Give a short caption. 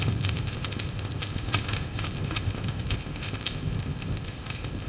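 Wood log fire in an open fireplace crackling.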